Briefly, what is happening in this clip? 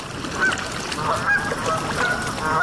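Black swans calling: a run of short, high honking calls over a steady outdoor background for most of the stretch.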